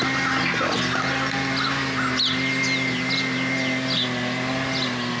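Small birds chirping repeatedly over a steady low droning hum that dips briefly at the start and again near the end.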